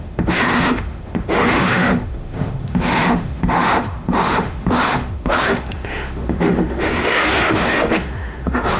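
Chalk scraping across a chalkboard in a series of short drawing strokes, about one a second, as lines are drawn on the board.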